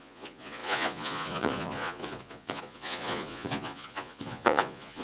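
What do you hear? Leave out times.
Cardboard shipping box being handled by hand: flaps and inner boxes rustling and rubbing, with a few sharp knocks.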